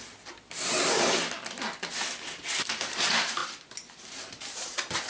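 Cardboard shipping box being opened and handled by hand, with cardboard and packing tape rustling and scraping as an inner box is slid out. One sharp noise about three seconds in is the loudest sound.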